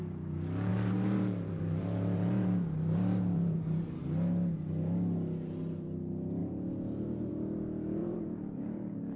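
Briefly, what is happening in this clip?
Off-road vehicle engines revving, climbing and dropping in pitch.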